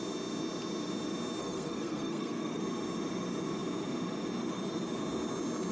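Water boiling inside a Kohler K9 steam generator's tank: a steady low rumble that grows slowly louder as the unit comes up to steam after its repair.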